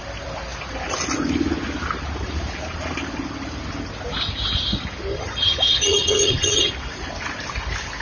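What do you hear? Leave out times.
Cycle rickshaw wading through flood water, with a steady wash of water and street traffic.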